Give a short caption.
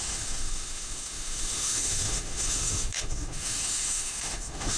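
Micro-scale RC rock crawler's small electric motor and gears whining in spurts, the pitch rising and falling with the throttle as it climbs over rocks. Scattered clicks and knocks of the tyres and chassis against the rock.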